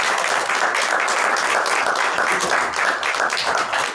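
A small audience applauding, many hands clapping densely, then dying down near the end.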